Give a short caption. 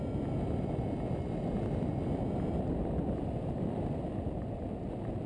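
Loud, steady wind buffeting the microphone of a camera mounted on a hang glider in flight.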